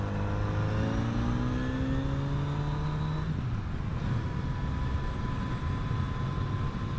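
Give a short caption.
Motorcycle engine running at road speed with steady wind noise, heard from the rider's seat.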